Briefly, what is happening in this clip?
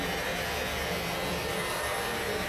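Electric hair clippers running steadily against the hair near the ear.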